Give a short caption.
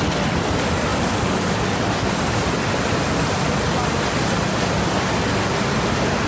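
Fully automatic flute laminator running: a steady, even mechanical rush with a low hum, sheets feeding continuously through its rollers.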